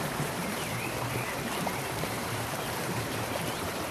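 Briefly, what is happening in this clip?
Steady, unbroken rush of flowing water.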